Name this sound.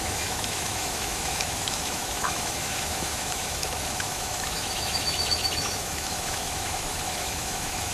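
water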